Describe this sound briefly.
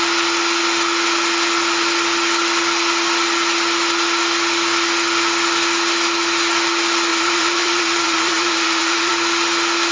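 Onefinity CNC's router running steadily at 18,000 rpm, a loud unchanging whine, with the bit held above the workpiece and not yet cutting.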